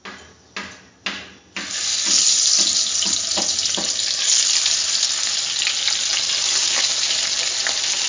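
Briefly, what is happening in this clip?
Whole koi fish (climbing perch) sizzling as they fry in hot mustard oil in a wok.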